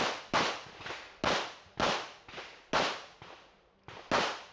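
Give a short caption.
A Glock 17 9mm pistol fired rapidly: quick pairs and strings of shots, with short pauses between strings.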